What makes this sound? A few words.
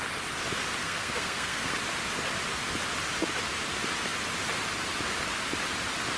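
footsteps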